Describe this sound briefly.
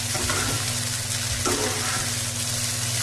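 Poha with mung dal sizzling in a nonstick frying pan while it is stirred and turned with a metal spatula. The spatula makes scattered scrapes and short clicks against the pan.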